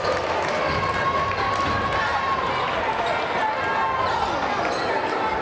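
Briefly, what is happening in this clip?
A basketball game crowd in a gym.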